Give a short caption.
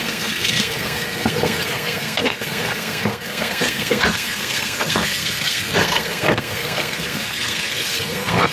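Dishes clattering and clinking as they are handled and put away.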